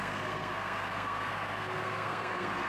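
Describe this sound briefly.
Many children's voices calling and chattering at once over a steady low hum.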